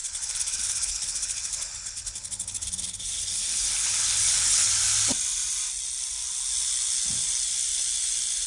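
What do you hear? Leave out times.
Snake hissing.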